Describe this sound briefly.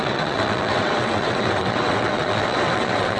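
Diesel engine of a Matterhorn Gotthard Railway HGm 2/2, a small two-axle diesel-electric locomotive, running steadily with a high whine as it creeps out of the depot shed.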